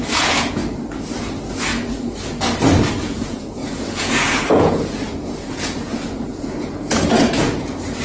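Whiteboard duster rubbing across a marker-covered whiteboard in about six separate wiping strokes, each a short swish.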